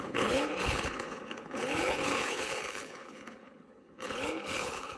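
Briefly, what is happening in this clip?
LS V8 pickup free-revving through a resonator-deleted Corsa Extreme axle-back exhaust with an X-pipe: several quick throttle blips, each rising and falling.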